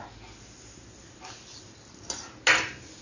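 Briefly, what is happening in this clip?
Scattered clicks and knocks as a raw turkey neck goes into a stainless steel dog bowl and a wire fox terrier starts eating from it, the bowl knocking on its stand.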